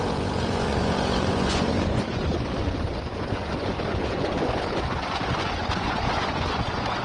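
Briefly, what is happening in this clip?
Mini bike engine running steadily at riding speed.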